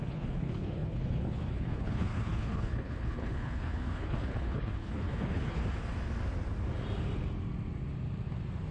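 Honda CB150X's single-cylinder engine running while riding, mixed with steady wind noise on the bike-mounted camera's microphone.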